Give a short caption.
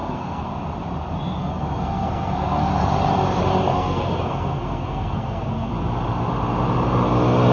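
Road traffic.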